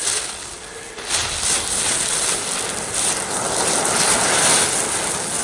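Several small F1 fire-ring ground fireworks burning at once with a steady hissing and crackling of sparks. They swell louder about one and a half seconds in, spraying sparks in place without spinning.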